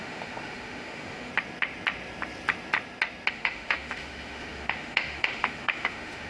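Claw hammer knocking a wooden block against the edge of engineered parquet floor panels to tap the joints tight: two runs of quick, sharp strikes, about four a second, with a short pause between them.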